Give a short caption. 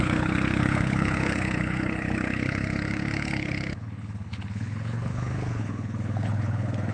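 ATV engine running and revving as the quad drives through mud.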